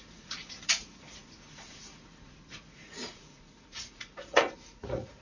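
A few scattered clicks and knocks of someone climbing back up a stepladder, with a sharp click about half a second in and a louder knock and low thud near the end.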